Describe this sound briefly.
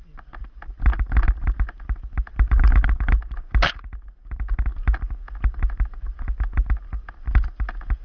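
Mountain bike ridden over a rough forest singletrack, heard from a bike-mounted GoPro: continuous rattling and knocking of the bike and camera mount over roots and stones, over heavy wind rumble on the microphone.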